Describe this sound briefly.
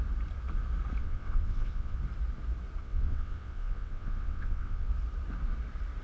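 Wind rumbling on the microphone with water rushing along the hull of a Hobie Outback pedal kayak under way.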